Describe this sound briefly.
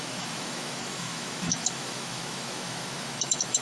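Computer mouse clicking in quick pairs.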